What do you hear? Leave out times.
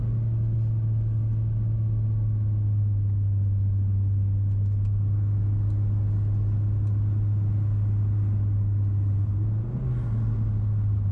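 Mazda6 exhaust note picked up by a microphone at the tailpipe while driving: a steady cruising drone.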